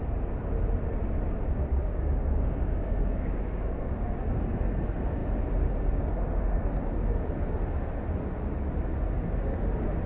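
Steady rumbling noise, heaviest in the low end, picked up by a handheld phone microphone on the move.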